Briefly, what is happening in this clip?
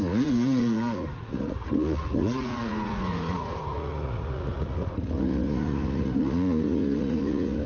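Enduro dirt bike engines revving hard up and down under load in loose sand, their pitch sweeping up and falling back again and again.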